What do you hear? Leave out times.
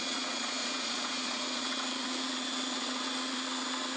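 Food processor motor running steadily at high speed, a continuous motor whine, blending chopped hazelnuts and almonds as a melted chocolate and milk mixture is poured in.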